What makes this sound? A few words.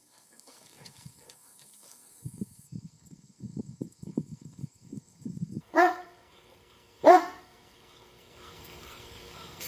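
dog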